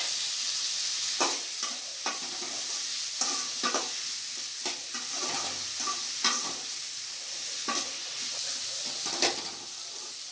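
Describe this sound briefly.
Food sizzling in hot oil in a pan, with a metal utensil knocking and scraping against the pan at irregular moments as it is stirred.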